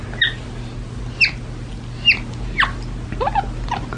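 A capuchin monkey giving about four short high-pitched chirps, each sliding quickly downward, spaced roughly a second apart. A few softer, lower squeaks follow near the end.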